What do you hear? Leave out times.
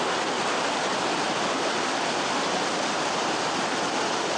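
The Vydra, a rocky mountain river, rushing over its stones.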